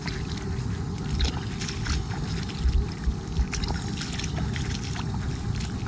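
A dog splashing as it runs and wades through shallow water, with irregular splashes and sloshing steps.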